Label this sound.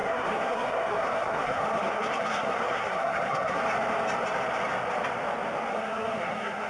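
locomotive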